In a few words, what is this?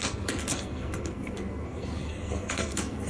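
clicks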